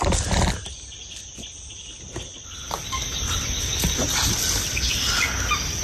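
Steady high-pitched chorus of insects in swamp vegetation, with a few soft knocks and rustles over a low rumble.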